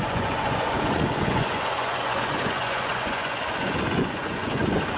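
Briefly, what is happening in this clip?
Strong wind buffeting the microphone in gusts, over a Kenworth semi-truck's diesel engine running as the tractor backs toward a trailer to hook up.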